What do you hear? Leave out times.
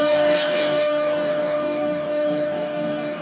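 MK1325C2 double-spindle CNC router running and cutting grooves in a board: a steady whine of several held tones from the spindles over the hiss of the cutter and dust extraction.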